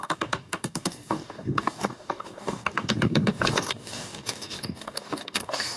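Steel chisel and scraper prying and knocking at a cured epoxy resin slab to free it from its taped mould: a rapid, irregular run of sharp clicks and knocks.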